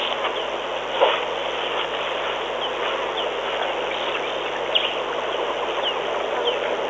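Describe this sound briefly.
Steady outdoor ambience of insects buzzing.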